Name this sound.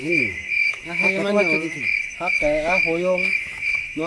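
cricket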